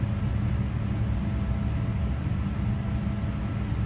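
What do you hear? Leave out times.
Cabin noise of a Boeing 787-8 in flight: its GE GEnx-1B turbofans and the airflow past the fuselage, heard from inside as a steady low rumble with a constant hum.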